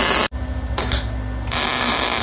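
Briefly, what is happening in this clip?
Power-tool work in several short takes cut one after another, each a loud, steady run of noise that starts and stops abruptly.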